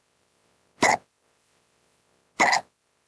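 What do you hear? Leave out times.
A woman hiccuping.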